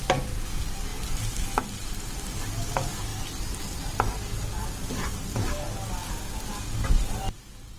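Wooden spatula mixing cooked basmati rice into tomato masala in a nonstick kadai, over a frying sizzle, with a few sharp knocks of the spatula against the pan. The sound drops away suddenly near the end.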